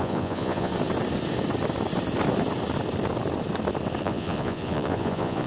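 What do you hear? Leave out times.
Honda CG Titan 125's single-cylinder engine running as the motorcycle rides along, mixed with wind rushing over the handlebar-mounted phone's microphone. A steady, dense rumble throughout.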